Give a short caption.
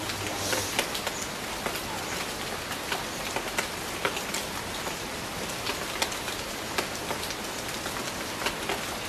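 Rain falling in a tropical rainforest: a steady soft hiss with many individual drops ticking at irregular moments.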